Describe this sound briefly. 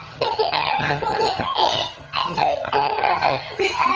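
A young boy laughing hysterically in repeated bursts.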